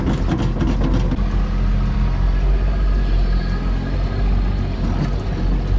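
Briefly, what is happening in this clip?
Bobcat MT100 mini track loader's diesel engine running steadily while the raised bucket dumps soil and debris into a steel dump trailer.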